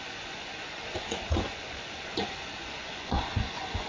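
A few faint computer mouse and keyboard clicks, scattered over near silence; the loudest comes a little past three seconds in.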